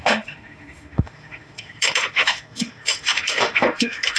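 Engine mountings with steel brackets being handled and knocked together on a worktable. A click, then a dull knock about a second in, then a run of quick, irregular light clicks and taps in the second half.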